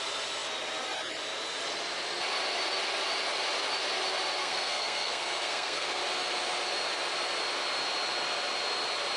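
A motor-driven shop machine running steadily: an even rushing noise with a thin high whine, growing a little louder about two seconds in.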